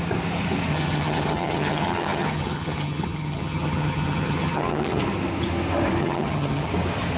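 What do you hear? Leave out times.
Volvo crawler excavator's diesel engine running steadily under load as the bucket digs into broken rock.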